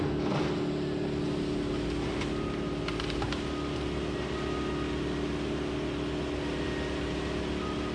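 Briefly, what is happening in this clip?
An engine running steadily at a constant speed, a continuous hum that does not change pitch.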